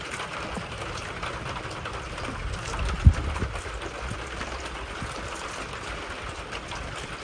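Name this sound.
rain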